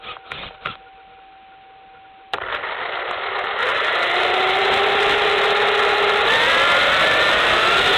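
A steady high tone and three short clicks. About two seconds in, a loud rush of noise starts, and the whine of a Novak HV Pro 5.5 brushless motor rises in pitch as the RC car accelerates, then levels off. It is heard from a camera mounted on the chassis.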